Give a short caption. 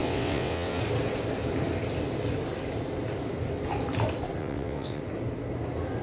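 Water pouring from a plastic jug into a hot pan of spiced masala, adding the broth for a curry: a faint, steady splashing that slowly fades.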